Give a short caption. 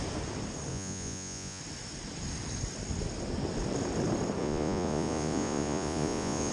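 Heavy sea surf breaking and washing over a pebble beach, a continuous rushing roar that swells and eases as the waves come in, with wind buffeting the microphone.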